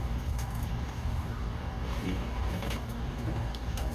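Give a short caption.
Light clicks and taps of oracle cards being handled.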